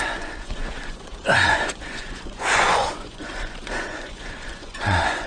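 A cyclist's heavy, gasping breathing: about four or five loud breaths, roughly one a second, from the effort of pedalling up a steep climb.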